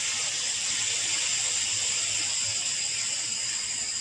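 A long, forceful exhale through one partly closed nostril in alternate-nostril breathing (Nadi Shodhana): a faint, steady nasal hiss of breath.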